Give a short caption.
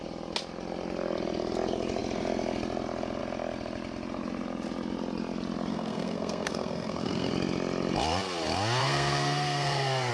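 Two-stroke chainsaw running as it saws into a dead Osage orange limb.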